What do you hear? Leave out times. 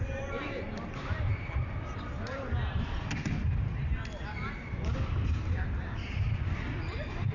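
Sharp clicks of badminton racket strings hitting a shuttlecock, scattered through a sports hall, over a steady background of people talking.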